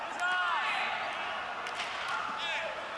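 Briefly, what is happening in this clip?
Players' voices and calls during baseball fielding practice.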